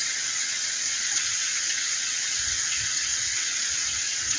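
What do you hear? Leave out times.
Steady rain falling, an even hiss throughout.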